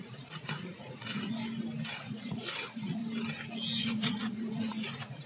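Small onions being sliced by hand against an aruvamanai, the upright curved iron blade: a string of short slicing strokes at irregular intervals.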